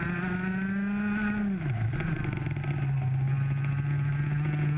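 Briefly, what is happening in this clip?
Two-stroke racing kart engine heard onboard at race pace.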